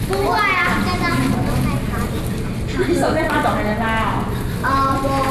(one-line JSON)
{"title": "National Changhua Senior High School - in the auditorium", "date": "2014-01-05 14:20:00", "description": "In the school auditorium hall, Elementary school students and teachers, Zoom H4n+ Soundman OKM II, Best with Headphone( SoundMap20140105- 1 )", "latitude": "24.07", "longitude": "120.55", "altitude": "38", "timezone": "Asia/Taipei"}